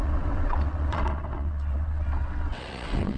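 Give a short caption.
Wind buffeting the microphone over open water.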